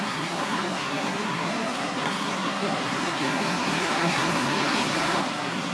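Steady fan-like hiss of kitchen ventilation, with one brief click a little over two seconds in and the hiss a little louder from about four seconds until it drops back near the end.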